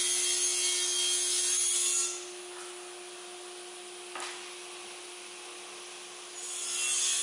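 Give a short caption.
A power tool working wood.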